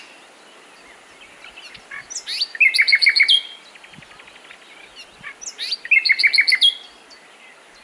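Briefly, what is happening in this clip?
Common nightingale singing.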